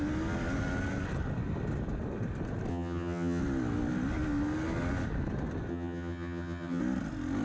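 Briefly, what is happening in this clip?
Enduro dirt bike engine being ridden hard, revving up and down over and over as the throttle is worked on a rough trail.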